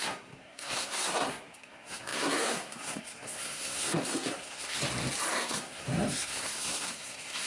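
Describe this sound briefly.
Protective plastic film being peeled and crinkled off a 3D printer's clear plastic shell, an irregular crackling rustle with scattered knocks as the shell is handled and set down.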